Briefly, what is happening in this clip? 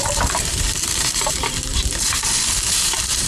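Garlic frying in oil in a small stainless steel pan, stirred and scraped with a wooden spatula that clicks against the pan.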